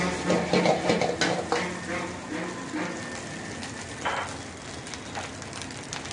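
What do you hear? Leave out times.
Chicken and rice frying in a wok over a high gas flame, sizzling steadily while a metal ladle stirs and scrapes it, with repeated clanks of ladle on wok.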